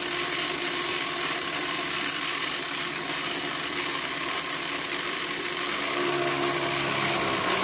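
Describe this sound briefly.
Direct-drive pillar drill used as a mill.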